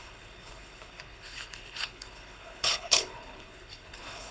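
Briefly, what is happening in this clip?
Light clicks, scrapes and rustles of a small product box being handled and opened by hand.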